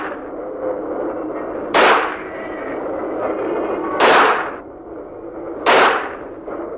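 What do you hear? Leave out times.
Seven single gunshots fired at a paper bullseye target.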